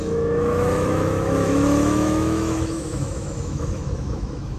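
Supercharged Ford 5.0 V8 Mustang accelerating hard through an upshift: the engine's pitch climbs, drops at the gear change about a second in, climbs again, then eases off near three seconds in.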